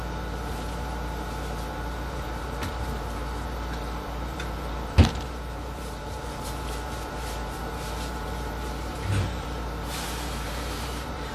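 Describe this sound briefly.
Steady mechanical hum from a running appliance, heavy in the low end with several fixed tones.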